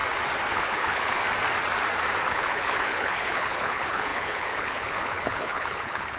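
Audience applauding steadily, faint, fading out near the end.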